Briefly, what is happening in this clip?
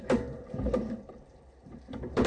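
Sewer inspection camera being pulled back up the drain line: irregular knocking, scraping and rumbling of the push cable and camera head, with quieter stretches now and then.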